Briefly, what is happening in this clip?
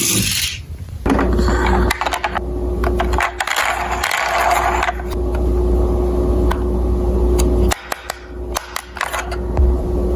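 Clicks, taps and light clatter of toy police cars, small diecast metal and plastic models, being handled and turned over in the fingers.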